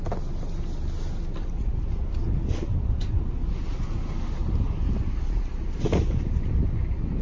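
Wind buffeting the microphone with a steady low rumble, and several short crinkles and rustles of plastic grocery bags being lifted out of a wire shopping cart.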